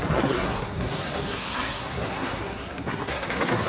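Sea waves washing and wind blowing, the sound of a ship out on open water.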